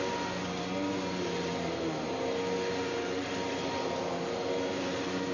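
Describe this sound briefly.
Tornado CK14/1 commercial upright vacuum cleaner running while it is pushed across a bare floor, a steady motor hum and rush of air whose pitch wavers up and down.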